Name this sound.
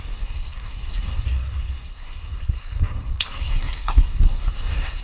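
hand saw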